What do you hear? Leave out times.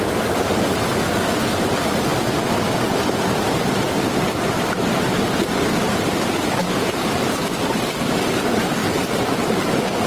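Rushing stream water running over rocks, a steady unbroken noise.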